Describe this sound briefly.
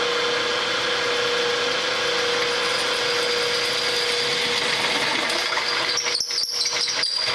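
AutoDrill two-axis drilling machine running, its spindle motor humming steadily as the drill bit cuts holes in an aluminium extrusion.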